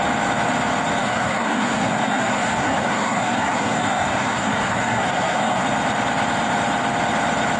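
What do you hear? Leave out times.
Diesel engine of a Freightliner M2 114SD truck idling steadily with a constant whine over it, driving the hydraulics of its Fassi knuckleboom crane as the boom unfolds.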